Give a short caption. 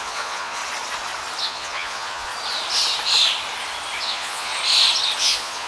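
Wild birds chirping and calling over a steady outdoor hiss.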